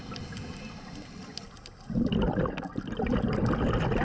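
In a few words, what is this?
scuba bubbles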